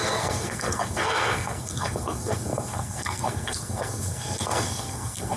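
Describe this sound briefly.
Close-up chewing and mouth sounds of a person eating a burger and fries.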